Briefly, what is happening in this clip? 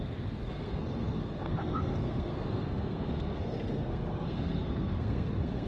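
Steady outdoor ambience at a river's edge: small waves lapping at the shore over a low, even rumble.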